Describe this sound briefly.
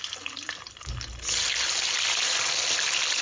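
Paneer cubes hitting hot mustard oil in a kadai and frying.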